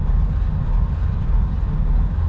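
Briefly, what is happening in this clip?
Loud, steady low rumble on a fishing boat's open deck.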